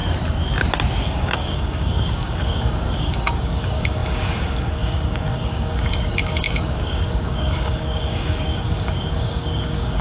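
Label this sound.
cricket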